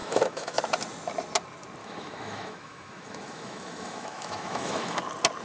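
Scattered light clicks and rattles from a camp pot and dehydrated meal pouches being handled while boiling water goes into the pouches.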